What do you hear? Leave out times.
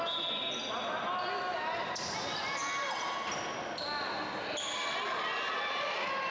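Basketball shoes squeaking again and again on a hardwood gym floor during play, short high squeals in quick succession, over voices talking and calling out in the echoing gym.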